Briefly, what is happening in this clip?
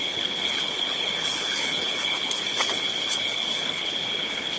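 Night insects chirring steadily in two high continuous tones, with a few faint light clicks over them.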